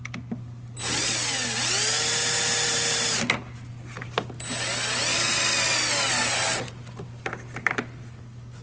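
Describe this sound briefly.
Cordless drill with a Phillips bit driving screws through a plastic fender flare into a cooler's body.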